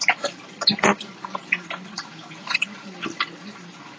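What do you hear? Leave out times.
Irregular small clicks and taps of a wire paper clip being bent with pliers and handled on a tabletop, a few louder clicks among many faint ones.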